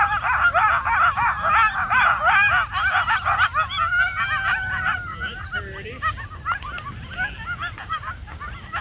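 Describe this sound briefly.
A pack of coyotes howling and yipping together in a dense, wavering chorus of many overlapping voices.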